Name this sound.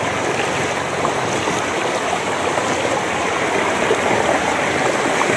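river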